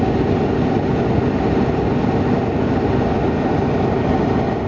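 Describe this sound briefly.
Diesel locomotive engine idling steadily.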